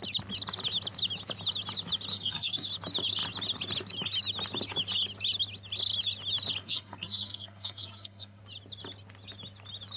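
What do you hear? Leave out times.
A tub full of newly hatched chicks peeping together.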